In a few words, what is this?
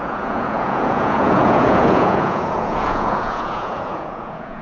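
car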